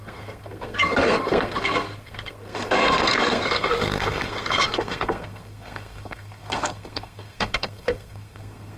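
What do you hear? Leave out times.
Irregular clanking and rattling of metal from a small railway track trolley being worked on and handled.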